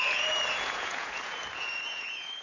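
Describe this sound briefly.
Audience applauding, with long shrill whistles over the clapping.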